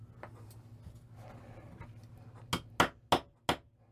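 A small hammer tapping a part into place on a Ruger SP101 revolver's frame: four quick, sharp taps in about a second, starting past the middle, after some faint handling clicks.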